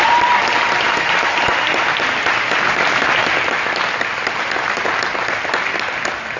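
Audience applauding in a hall, with a brief cheer right at the start. The clapping thins out toward the end.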